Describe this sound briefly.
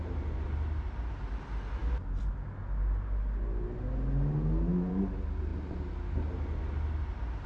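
Car engine revving up while driving.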